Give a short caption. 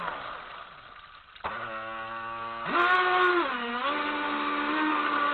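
Whine of a fast electric RC boat's Leopard 4074 2150kv brushless motor, picked up onboard, its pitch rising and falling with the throttle.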